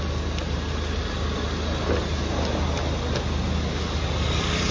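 Car engine idling with a steady low hum, with a few light clicks and a small knock about two seconds in as the car door is handled and opened.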